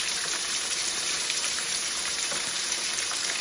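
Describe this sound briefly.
Small whole fish sizzling steadily as they shallow-fry in oil in a nonstick pan.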